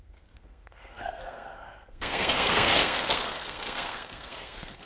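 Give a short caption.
Brown kraft packing paper being pulled from a wooden shipping crate and crumpled.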